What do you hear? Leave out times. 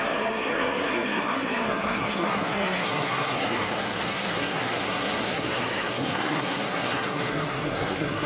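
KLM Boeing 777's twin GE90 turbofans climbing out after takeoff and passing overhead: a loud, steady jet roar.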